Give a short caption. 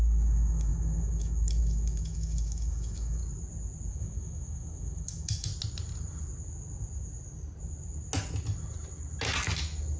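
Small plastic clicks and taps from Lego minifigure parts being handled and fitted together, a few scattered through.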